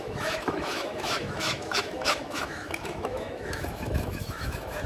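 Knife scraping along a parrotfish's large scales on a wooden block, in quick rasping strokes about four or five a second that turn into a denser, softer scraping about halfway through.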